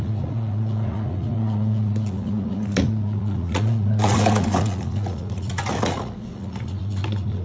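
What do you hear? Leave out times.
Steady low background hum.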